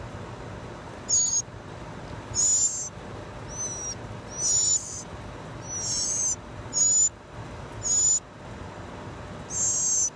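Blue jay nestlings begging for food: about eight short, high-pitched calls, each under a second, coming every second or so.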